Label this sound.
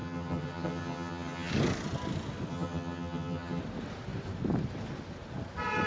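car horn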